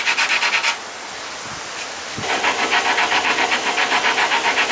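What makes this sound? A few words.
hand file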